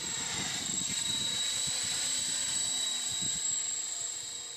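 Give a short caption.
KDS Innova 550 flybarless RC helicopter with KBDD main blades in flight: a steady high-pitched whine from the drivetrain over the rush of the rotor blades.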